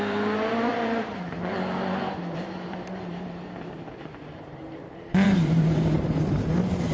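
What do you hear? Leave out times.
Rally car engines being driven hard, the pitch climbing and dropping again and again with the revs and gear changes.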